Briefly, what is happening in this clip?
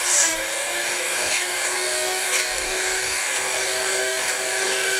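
Drill Doctor drill-bit sharpener running with a steady motor whine.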